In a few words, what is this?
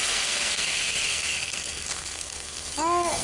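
water spray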